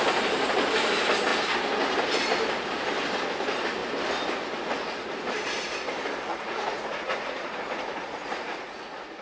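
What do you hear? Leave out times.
Freight train's covered hopper cars rolling across a steel girder bridge, wheels clacking over the rail joints.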